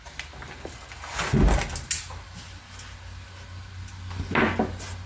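The plastic case of a Commodore 1084S monitor being tipped up onto its front on a wooden workbench: a heavy thud about one and a half seconds in, a sharp knock just after, and another knock near the end.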